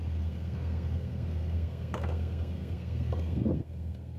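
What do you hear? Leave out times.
An engine idling steadily with a low, evenly pulsing rumble.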